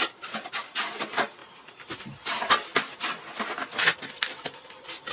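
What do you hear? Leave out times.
Steel trowel scraping and tapping cement mortar on hollow clay bricks as they are laid, in quick irregular clusters of sharp scrapes and clicks with short pauses between.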